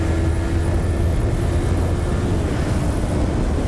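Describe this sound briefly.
Yamaha sport motorcycle's engine heard from the rider's seat, running at low speed.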